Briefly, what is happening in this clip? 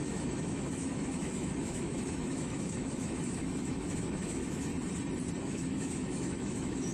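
Steady rumble and rush of a train running at speed, heard from at its open window.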